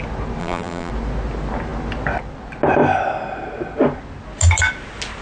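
Clear glass cup handled with a wooden spoon: one sharp clink that leaves the glass ringing for about a second, a lighter click, then a quick cluster of three or four loud knocks with a dull thud.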